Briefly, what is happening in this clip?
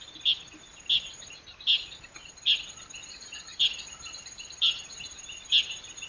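Evening insect chorus: a steady high whine.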